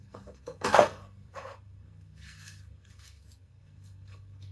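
Someone rummaging through craft supplies: scattered light clicks and rustles, with one louder knock about half a second in, over a low steady hum.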